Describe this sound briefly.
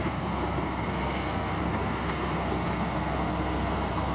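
Caterpillar D6 crawler dozer's diesel engine running under load as it pushes a pile of dirt and brush.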